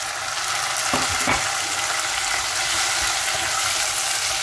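Diced tomatoes and green chili sizzling in hot oil with onion, garlic and ginger in a stone-coated pot, stirred with a wooden spoon. A steady frying hiss, with two light knocks against the pot about a second and one and a half seconds in.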